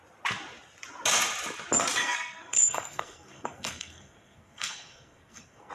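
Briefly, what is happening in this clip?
Footsteps and scuffs on a gritty, debris-strewn concrete floor.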